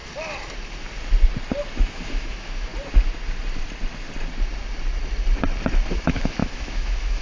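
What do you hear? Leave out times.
Fast-flowing floodwater rushing past a fallen tree, with a steady low rumble.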